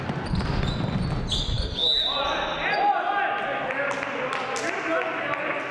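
Basketball being dribbled on a gym floor with sneaker squeaks, then a shrill referee's whistle about a second in stopping play. Men's voices calling out on the court follow, over a low rumble that stops about one and a half seconds in.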